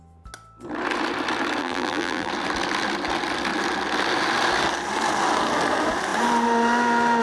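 High-powered countertop blender starting up about a second in and blending soaked almonds, cashews and dates with water into almond milk. It gets louder after about five seconds as it is turned up, and a steady motor whine comes in near the end.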